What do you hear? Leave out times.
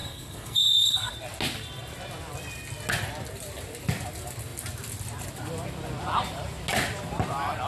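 A football struck by bare feet in a foot-volleyball rally on sand: a string of sharp thuds at irregular intervals, about seven in all.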